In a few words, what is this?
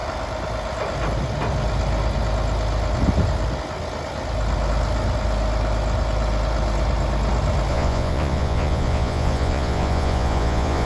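tractor engine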